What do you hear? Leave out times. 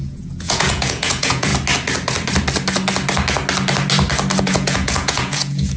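Tarot deck being shuffled hand to hand.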